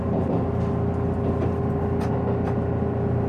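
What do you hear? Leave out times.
Interior running noise of a JR Kyushu Series 783 electric train under way.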